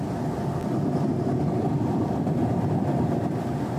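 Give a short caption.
Cabin noise of a Pilatus PC-12 NG in flight: the steady drone of its single Pratt & Whitney PT6A turboprop engine and propeller, mixed with airflow rush.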